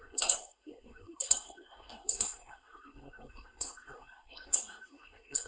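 Computer keyboard keys and mouse clicking, single clicks and quick pairs about once a second, as scores are typed into a spreadsheet.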